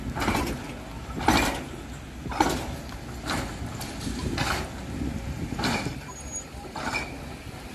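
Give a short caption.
Melbourne B2-class tram pulling away and running off over the tracks, with a steady rumble.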